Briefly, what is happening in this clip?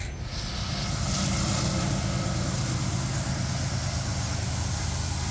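A freight train's double-stack and single-stack container cars rolling past in a steady, continuous rumble of wheels on the rails.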